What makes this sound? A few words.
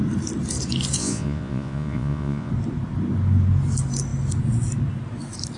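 clinks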